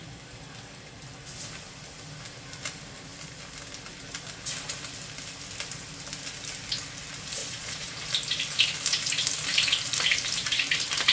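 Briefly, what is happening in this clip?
Flour-coated pork rib pieces deep-frying in hot oil in a wok.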